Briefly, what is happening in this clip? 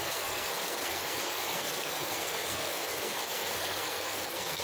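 Heavy rain pouring onto a wet, puddled street, a dense steady hiss.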